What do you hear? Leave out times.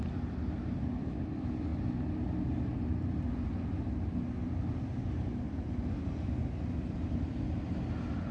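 Steady low drone of a ship's engines, heard from on deck, with wind on the microphone.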